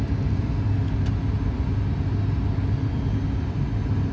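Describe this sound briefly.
Steady cabin drone of a Boeing 737 MAX 8 in flight, heard from a window seat by the wing. Its CFM LEAP-1B jet engines and the airflow make a loud, even low hum with no changes.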